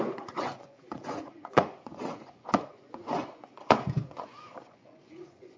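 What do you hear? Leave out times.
Shrink-wrapped Panini Pantheon card boxes being handled, shuffled and set down on a stack.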